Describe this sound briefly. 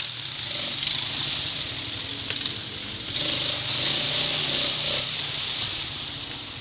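Honda Rancher 420 ATV's single-cylinder four-stroke engine running steadily as the quad is ridden along a muddy trail.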